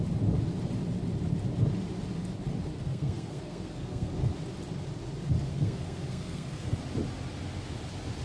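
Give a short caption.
Automatic car wash running: water spraying and drumming on the car with a deep, steady rumble and scattered ticks of water.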